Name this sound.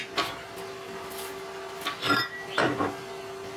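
arc welding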